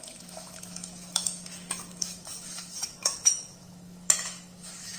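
A metal spoon stirring black rice batter into boiling water in a stainless steel pot, knocking against the pot in several sharp clinks, the loudest about three and a half seconds in, over a low steady hum.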